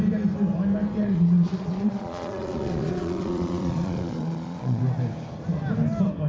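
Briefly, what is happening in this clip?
Several giant-scale model warbirds with Moki radial petrol engines flying past together at full power. Their engine notes overlap and slide in pitch, mostly falling, as each plane passes by.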